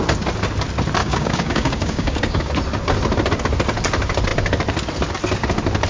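Wind buffeting the camera microphone as a low, fluttering rumble, with scattered light knocks and footsteps as the camera is carried along a sidewalk.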